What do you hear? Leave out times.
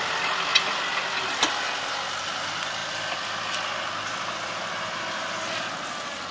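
A tractor's diesel engine running steadily under load.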